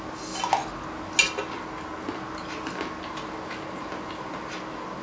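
Salted peanuts rattling out of a cup into a mouth, with a sharp click about a second in, then scattered small crunching clicks as the peanuts are chewed.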